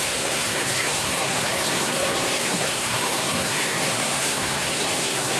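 Steady even hiss with a couple of short, sharp knocks from a tape-wrapped paper parcel being handled, one just after the start and one near the end.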